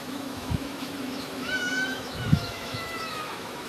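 A drawn-out animal call, held for about a second and a half and sliding slowly down in pitch, over a low steady hum; two soft thumps fall before and during it.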